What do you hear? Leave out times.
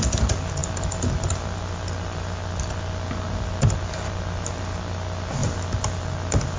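Typing on a computer keyboard: quick runs of keystroke clicks with short pauses between them, over a steady low electrical hum.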